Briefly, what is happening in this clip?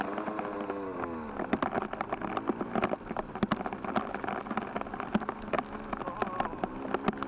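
KTM enduro dirt bike engine under load on a climb, its revs rising and falling again and again as the throttle is worked, with a steady crackle of small clicks over it.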